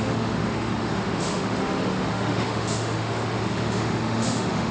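Inclined moving walkway running: a steady low machine hum, with a short hiss about every one and a half seconds.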